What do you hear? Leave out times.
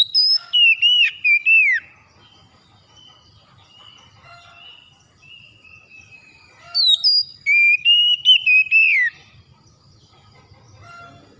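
Oriental magpie-robin singing.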